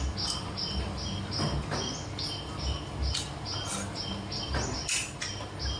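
Close-up chewing of crunchy vegetables from sour soup, water lily stems and cabbage, with a crisp crunch about three times a second. A sharp click about five seconds in.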